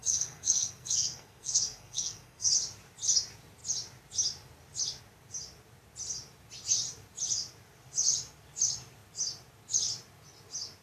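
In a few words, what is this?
bird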